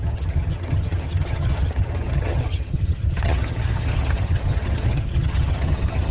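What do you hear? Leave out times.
A mountain bike running fast down a dirt trail: a steady low rumble of wind buffeting and tyres over dirt and leaves, with the bike rattling over bumps.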